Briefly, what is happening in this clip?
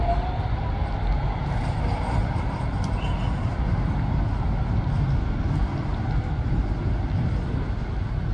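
Croydon Tramlink tram pulling away from its stop.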